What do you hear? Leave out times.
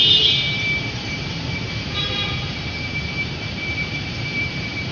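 Steady city traffic hum from surrounding streets.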